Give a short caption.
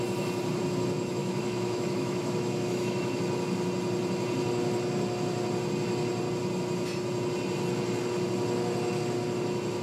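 Homemade KMG-style belt grinder with a small-wheel attachment running steadily while the inside of a hardened, tempered steel adze is pressed to the belt on the small wheel and ground clean.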